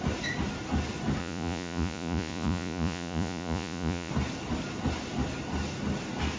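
Feet striking a moving treadmill belt in a steady, even rhythm of about three thuds a second, over the constant whir of the treadmill's motor and belt.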